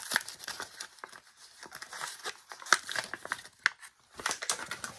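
Plastic blister and cardboard backing of a Hot Wheels car package being torn open by hand: irregular crinkling and crackling with several sharp snaps as the blister is pulled away from the card.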